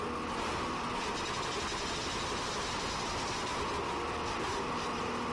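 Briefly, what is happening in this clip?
Engine of a rail-mounted track maintenance machine running loudly and steadily as the machine creeps along the track, with a faint hum coming and going.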